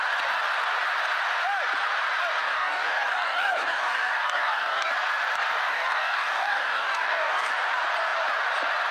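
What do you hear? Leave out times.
A large theatre audience laughing and applauding, a steady sustained roar of laughter with scattered individual laughs.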